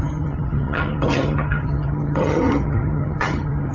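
A spoon stirring thick mashed elephant foot yam in a non-stick frying pan: a few soft, short scrapes and taps spread over the few seconds, over a faint low hum.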